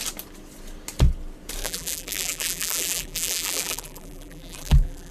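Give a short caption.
Foil trading-card pack wrappers crinkling and tearing as packs are ripped open by gloved hands.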